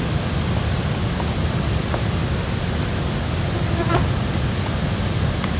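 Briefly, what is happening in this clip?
Steady high-pitched insect drone, with a few faint knocks as large fruits are shifted in a woven basket.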